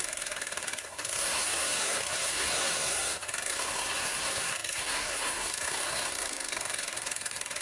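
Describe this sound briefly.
Overlock machine (serger) stitching fabric.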